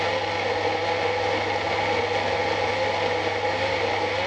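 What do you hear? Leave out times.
Magic Bullet compact blender motor running steadily, blending green bananas with coconut milk into a thick porridge mixture.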